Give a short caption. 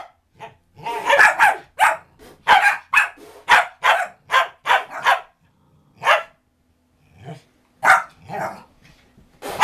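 A corgi barking over and over: sharp, short barks in quick runs of several, with brief pauses between runs.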